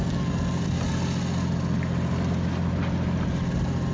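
Fishing boat's engine running steadily, a low even hum.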